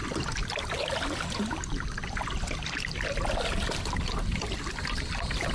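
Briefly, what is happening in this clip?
Small waves lapping and splashing against the plastic hull of a Moken 12.5 kayak as it glides along, with many short sharp splashes.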